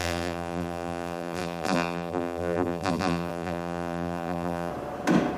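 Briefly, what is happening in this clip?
Plastic interior door trim panel of a Dodge Ram pickup being handled and fitted against the door: a handful of scattered sharp clicks and knocks over a faint steady hum.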